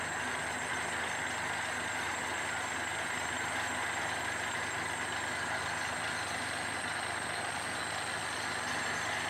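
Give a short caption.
Truck-mounted borewell drilling rig running steadily while drilling, with compressed air blowing dust and rock cuttings up out of the borehole.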